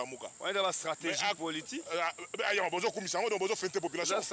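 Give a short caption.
Only speech: a man talking continuously, with a faint steady high-pitched whine underneath.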